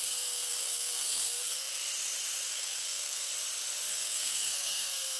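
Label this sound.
angle grinder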